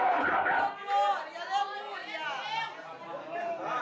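Only speech: a man preaching loudly into a handheld microphone.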